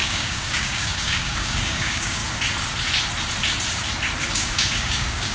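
Rain falling steadily during a thunderstorm, a dense even patter with louder individual drops standing out here and there.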